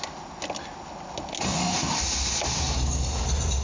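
Dual-carburetted 1600cc engine of a Porsche Speedster replica being started. It cranks briefly about one and a half seconds in, fires right up, and then runs steadily with a deep rumble.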